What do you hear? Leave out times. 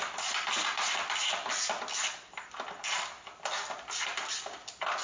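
Hand ratchet clicking in long, rapid runs as 7/16 breather bolts are backed out of the cylinder heads.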